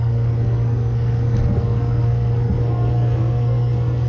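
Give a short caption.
Honda Civic's engine droning steadily under load at motorway speed, heard from inside the cabin.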